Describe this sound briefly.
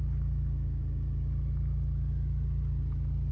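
Honda Civic Si's 2.4-litre K24 four-cylinder, fitted with a catless downpipe and a Yonaka 3-inch exhaust, heard from inside the cabin under way.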